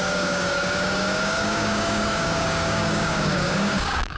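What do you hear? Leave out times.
Electric motors of a small RC aircraft whining loudly close to its onboard camera, the pitch wavering up and down with the throttle over a rush of wind noise.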